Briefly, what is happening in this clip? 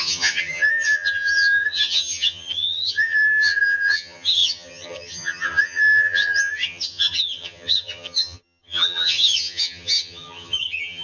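Oriental magpie-robin (kacer) singing loudly.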